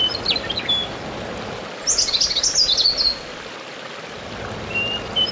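Birds singing over a steady rushing noise of running water. A short whistled phrase comes near the start and again near the end, with a quick high twittering in between.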